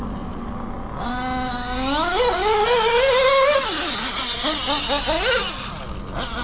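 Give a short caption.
Small HOBBYTECH B213 nitro engine in an RC buggy running on the track.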